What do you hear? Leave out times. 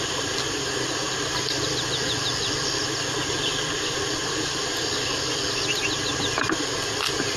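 Scissors snipping mushrooms off a log: a handful of sharp, brief clicks spread irregularly.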